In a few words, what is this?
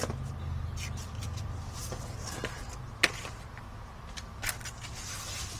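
hand tools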